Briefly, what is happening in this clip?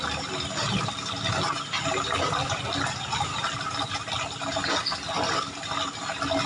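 Steady trickle of running water, with a few faint clicks.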